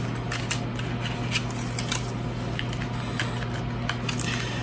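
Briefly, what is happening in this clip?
Tarot cards being handled and laid down on a table: faint, scattered clicks and light slides of card stock at irregular moments, over a steady low hum.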